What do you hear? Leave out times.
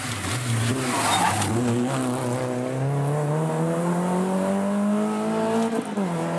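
Renault 5 GT Turbo and Renault Clio rally cars driven hard on a tarmac stage, engines revving high.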